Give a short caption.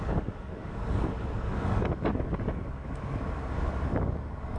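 Steady low rumble of a moving vehicle, with wind buffeting the microphone.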